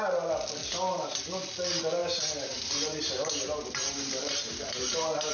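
Utensil stirring and scraping shrimp in a sizzling frying pan, with a string of small clicks from the spoon against the pan.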